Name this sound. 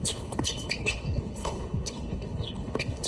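tennis ball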